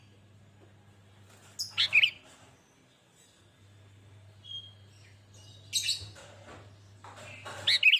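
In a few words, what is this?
bulbul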